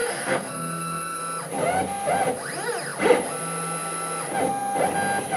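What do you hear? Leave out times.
Stepper motors of a CNC-Step High-Z S-720/T CNC engraver whining in quick rising and falling tones as the axes drive a diamond-tipped graver across a brass plate, tracing small lettering.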